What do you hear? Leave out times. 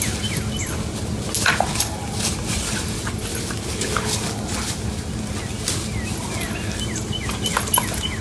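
A young German Shepherd dog leaping and snapping at a spray of water from a garden hose: scattered sharp clicks and knocks.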